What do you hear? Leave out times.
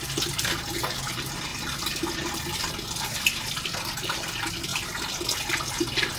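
Steady rush of rain water falling and running, with scattered small knocks.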